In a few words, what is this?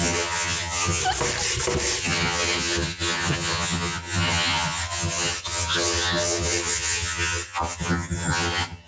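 rubbing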